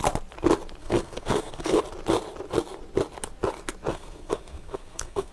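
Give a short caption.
Close-miked biting, crunching and chewing of Utz Honey Wheat braided pretzel twists.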